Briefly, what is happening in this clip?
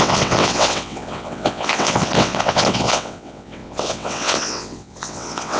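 Flexible plastic dryer-vent tubing crinkling and crackling, handled with a ferret inside it. The sound comes in four or five short bursts of rustling with sharp clicks, with quieter gaps between.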